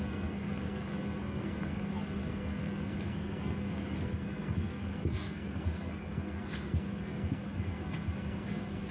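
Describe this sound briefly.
Steady drone and low rumble inside the cabin of a Boeing 737-900 moving on the ground before take-off.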